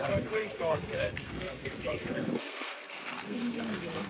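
Indistinct conversation, several people talking and laughing at once, with wind rumbling on the microphone.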